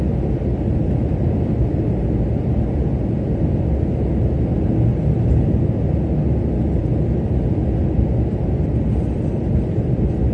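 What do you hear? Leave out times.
Steady low rumble of a car driving through a road tunnel: tyre and engine noise, with no change in pace.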